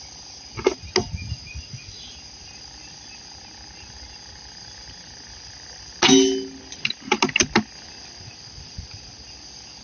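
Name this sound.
air rifle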